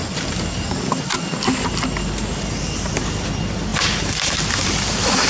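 Scattered sharp snaps and clicks from macaques moving about in a tree, the loudest a little past the middle, followed by a rustle near the end as they scamper along the branch.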